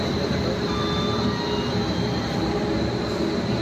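Railway locomotive standing close by, running steadily with a low rumble and a thin high whine, as it is being coupled to the train's coaches.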